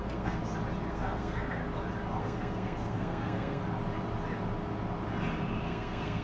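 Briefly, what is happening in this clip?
Steady whir and hum of a running shop fan.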